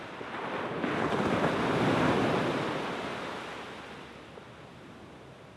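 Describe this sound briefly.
Small waves washing onto a sandy beach.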